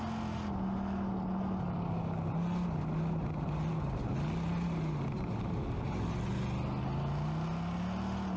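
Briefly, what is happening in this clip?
Pure Stock dirt-track race car's V8 engine heard from inside the cockpit, running steadily at part throttle.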